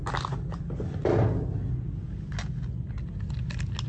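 Plastic toy cars clattering against each other and the basin as a hand rummages through them: a few knocks, the loudest about a second in, then lighter clicks near the end.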